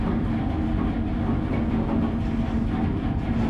興港北街, Magong City - Ice making factory
In the fishing port, Ice making factory, Ice delivery to large fishing vessels
Zoom H2n MS+XY
Magong City, Penghu County, Taiwan, 23 October 2014, 08:59